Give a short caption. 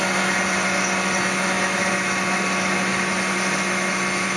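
Newing Hall Pantocut CNC machine's spindle running, its small cutter grinding into Portland stone, making a steady machine hum with a gritty hiss.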